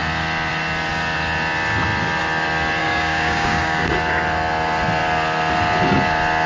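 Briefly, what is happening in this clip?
Steady mechanical hum made up of many even tones.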